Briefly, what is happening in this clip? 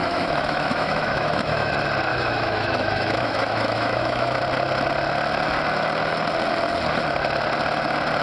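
Motorcycle engine running on the move, its pitch rising and falling with the throttle and dropping suddenly a few times, over a steady rush of wind and road noise.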